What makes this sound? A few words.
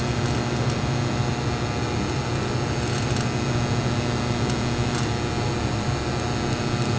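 TIG welder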